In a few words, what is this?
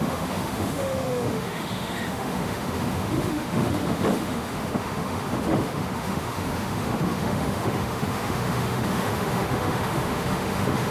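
car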